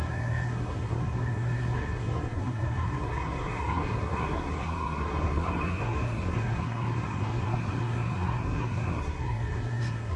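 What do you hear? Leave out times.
Kishu Railway KR301 diesel railcar's engine running as the car travels, a strong low hum with a steady whine above it, heard from inside the cab.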